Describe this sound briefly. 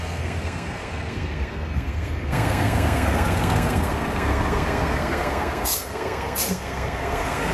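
A heavy multi-axle military cargo truck drives past close by, its engine and big tyres making a loud rumble.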